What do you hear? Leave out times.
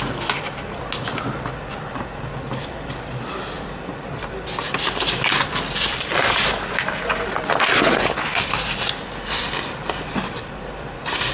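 A sheet of paper being folded and creased by hand: rustling and sliding with sharp crinkles as the folds are pressed flat, in bursts several times with quiet pauses between.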